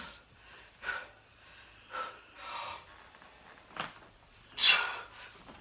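A man breathing hard under the strain of holding a heavy kettlebell overhead: short, forceful breaths about once a second, the loudest a sharp exhale about five seconds in.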